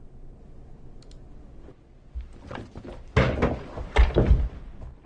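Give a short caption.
A few faint clicks.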